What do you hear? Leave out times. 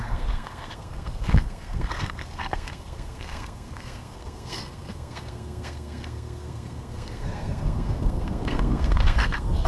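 Wind and handling noise on a GoPro's microphone as it is swung about on a telescopic pole: a steady low rumble with scattered knocks and rubs.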